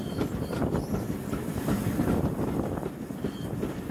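Steam-hauled passenger train running along the line, heard from an open carriage window: a steady rumble with the wheels knocking and rattling irregularly over the rails, and wind buffeting the microphone.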